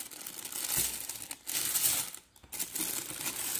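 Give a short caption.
A cardboard shoebox being handled and opened, with paper rustling in fits.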